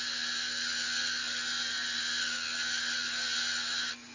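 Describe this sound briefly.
Dremel rotary tool with a sanding drum running steadily, its hum joined by a loud gritty hiss as it grinds down a small metal cotter pin.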